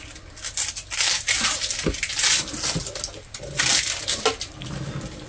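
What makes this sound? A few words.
shrink-wrap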